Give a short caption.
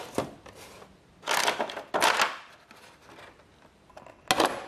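Packaging being handled by hand: a plastic zip bag crinkling, the cardboard box and its foam insert rustling, and a hard clear plastic display case clicking and sliding.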